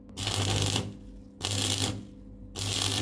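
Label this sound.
arc welder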